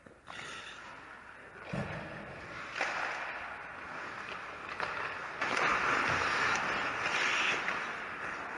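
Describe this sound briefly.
Ice hockey rink play heard from the goal: skate blades scraping and carving the ice, with sharp knocks of sticks and puck.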